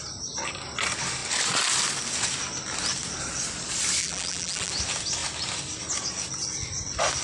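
Leaves and branches rustling as a long bamboo pole is worked up among fruit clusters in a tree, with a sharper knock-and-rustle about one and a half seconds in. A steady high insect trill runs underneath.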